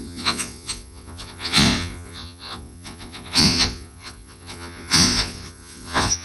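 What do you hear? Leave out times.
Hard plastic model-kit sprue frames being handled and set down on a cutting mat: about a dozen sharp, irregular clicks and clacks.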